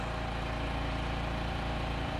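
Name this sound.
sawmill engine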